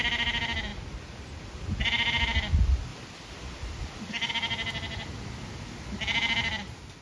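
Lambs bleating: four separate calls, each under a second long, about two seconds apart. A low thump comes about two and a half seconds in.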